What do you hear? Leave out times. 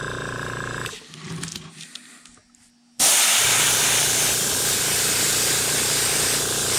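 Airbrush spraying white base coat: a steady hiss of air and paint over a low pulsing hum.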